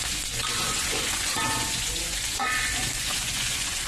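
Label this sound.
stir-frying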